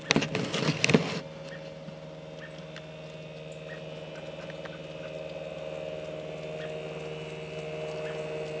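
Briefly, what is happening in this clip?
N scale model diesel locomotive running past at track level with its ore hoppers, its small electric motor humming steadily, with light scattered clicks of the wheels over the track.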